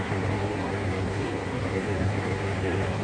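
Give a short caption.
Steady whir and low hum of a running electric desk fan.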